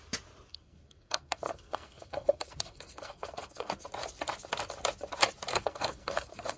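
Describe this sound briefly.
Socket ratchet clicking in long, rapid runs as bolts are undone on a scooter's side casing, with a few sharper knocks of tool on metal in between.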